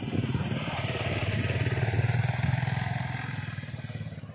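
Small motorcycle engine running as it passes close by on the road, growing louder to a peak about two seconds in and then fading away.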